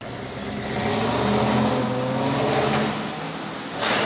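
A car engine running, starting a moment in, growing louder over about the first second and then holding steady.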